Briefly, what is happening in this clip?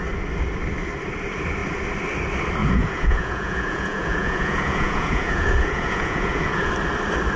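A kayak running a whitewater rapid: rushing water with splashes and knocks against the hull.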